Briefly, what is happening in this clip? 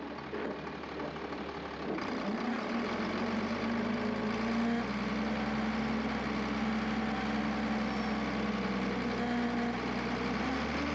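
Tractor engine running steadily under load, pulling a disc through plowed ground.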